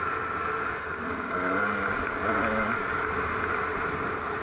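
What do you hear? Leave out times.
A vehicle's engine running over a rough dirt track, its pitch wavering up and down with the throttle, with a steady whine and occasional sharp rattles from the bumps.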